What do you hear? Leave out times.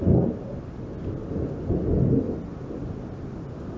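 Thunder rumbling on and on, swelling louder several times.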